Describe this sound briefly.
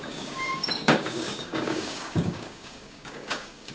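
Lift doors sliding, with a few sharp clicks and knocks over a low hiss.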